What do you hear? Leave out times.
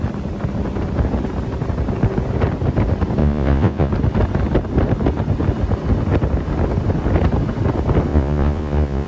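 Outboard motor running at speed while the boat tows a tube, mixed with wind buffeting the microphone and the rush of the wake.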